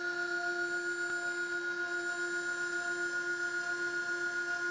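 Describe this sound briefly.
High-speed spindle motor of a CNC rotary-axis wood engraver running with a steady high-pitched whine, its small bit cutting into a slowly turning wooden cylinder.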